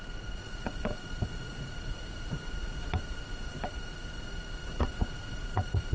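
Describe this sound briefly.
Handling noise: scattered light clicks and knocks, about a dozen spread irregularly, over a steady electrical hum and hiss.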